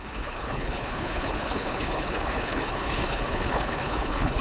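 Cabin noise of an Isuzu MU-X driving on a wet highway in rain: a steady mix of engine hum and tyre noise on the wet road, fading up over the first second.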